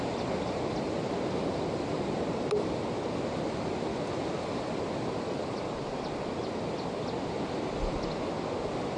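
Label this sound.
ocean surf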